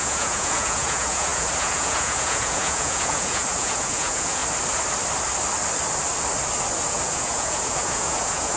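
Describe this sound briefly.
A small 3 kW wind turbine's rotor spins in the wind, giving a soft rushing that swells and fades slowly with the gusts. Over it sits a steady high-pitched hiss, the loudest sound throughout.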